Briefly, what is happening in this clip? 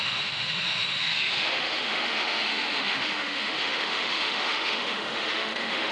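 Jet aircraft engine noise.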